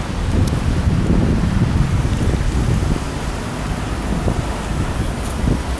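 Wind buffeting the microphone over the rumble of city street traffic, louder for a couple of seconds about a second in.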